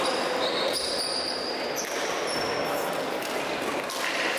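Badminton hall ambience: scattered sharp racket hits on shuttlecocks and short high sneaker squeaks on the court floor over a murmur of voices, echoing in a large sports hall.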